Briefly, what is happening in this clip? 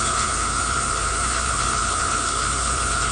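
Electric belt grinder running steadily with a constant whine over a hiss as a wooden axe handle is ground against the belt to shape it to fit the maul head.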